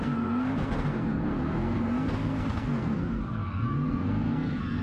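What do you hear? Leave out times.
Twin-turbo LS V8 of a Fox-body Mustang drift car, drifting.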